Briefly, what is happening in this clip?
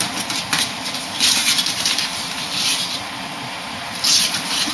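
Irregular scratching and scrabbling of a kitten's and ferrets' claws on a cardboard box and a wooden floor as they tussle, with brief rustles of the cardboard coming in clusters.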